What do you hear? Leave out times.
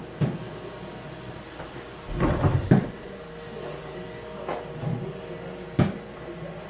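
A small rubber mini basketball knocking against a door-mounted hoop and bouncing on a hard floor.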